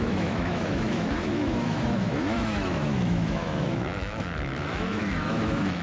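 Motocross dirt bike engines revving, their pitch climbing and dropping several times as the throttle is opened and shut.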